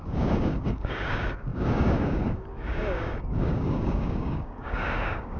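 A rider breathing in and out close to a helmet-mounted microphone, a breath about every second, over a steady low wind rumble from riding.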